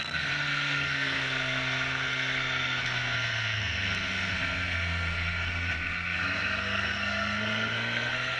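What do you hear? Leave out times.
Sport motorcycle engine running at speed, its pitch falling and rising several times as the throttle is opened and closed through the bends, under a constant rush of wind noise.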